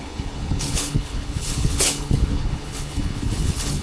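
Shiny metallic gift-wrapping paper being picked at, torn and crinkled off a present, in several short rips and crackles. A pedestal fan hums steadily underneath.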